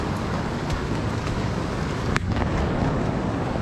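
A steady rushing hiss of water, with scattered light taps and one sharp knock about two and a half seconds in.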